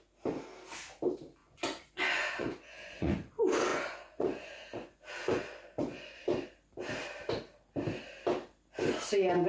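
A woman breathing hard between high-intensity exercise intervals, with a short loud breath every half second to a second. She starts speaking near the end.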